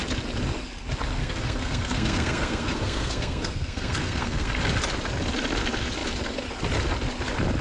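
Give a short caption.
Mountain bike riding a trail: wind on the microphone over a steady rumble of tyres on the ground, with scattered clicks and rattles from the bike.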